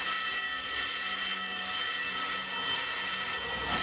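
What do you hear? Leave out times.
Level-crossing warning bell ringing continuously while the crossing is switched on for two trains.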